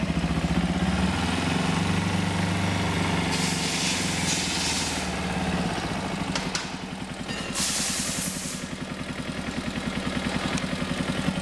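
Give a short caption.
2009 Kawasaki Ninja 250R's 249 cc parallel-twin engine running steadily, with a few brief dips in level.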